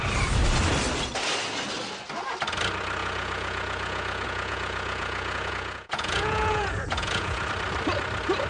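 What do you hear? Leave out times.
Tractor engine running steadily, broken by several abrupt cuts.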